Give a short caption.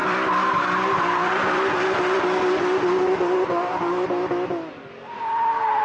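Drift cars sliding sideways with engines held at high revs and tyres squealing, in a string of short clips.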